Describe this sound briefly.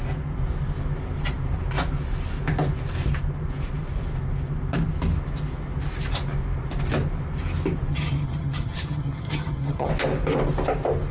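A cardboard trading-card box and its foam insert being handled and opened: scattered knocks, scrapes and rustles.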